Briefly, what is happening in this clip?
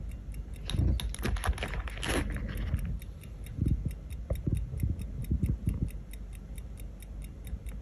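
A J W Benson 'Bank Watch' silver pocket watch (London, 1899–1900) ticking faintly with a rapid, even beat.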